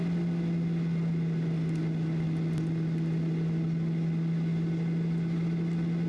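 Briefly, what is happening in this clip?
Boeing 737-800's CFM56-7B jet engines heard from inside the cabin by the wing.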